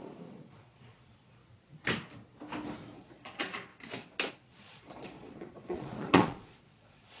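Scattered knocks and clatters of someone handling a drawer or cupboard and rummaging through clothes, with about five sharp knocks; the loudest comes about six seconds in.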